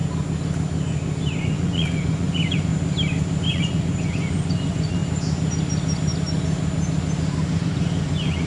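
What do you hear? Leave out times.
Diesel locomotives of an approaching freight train heard from a distance.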